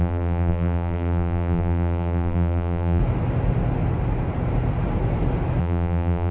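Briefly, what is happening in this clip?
Cabin sound of a 2018 Toyota 4Runner TRD Off-Road's 4.0-litre V6 pulling away.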